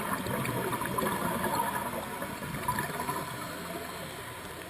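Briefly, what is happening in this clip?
Underwater sound inside a dive camera's housing.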